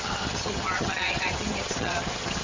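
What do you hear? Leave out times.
A person's voice, speaking faintly over a steady crackling hiss on the recording.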